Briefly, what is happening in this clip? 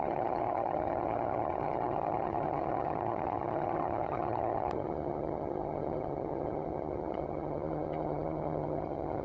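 Massey Ferguson 35 tractor engine running steadily under load while pulling a harrow through tilled soil.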